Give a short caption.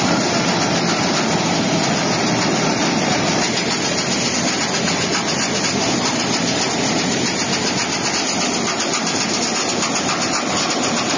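Vikas tractor-mounted compound (mini combine) harvester working in wheat: the tractor engine running steadily under load together with the machine's threshing and conveying mechanism, a loud, even mechanical noise.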